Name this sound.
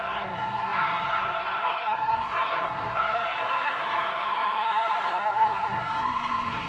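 train horn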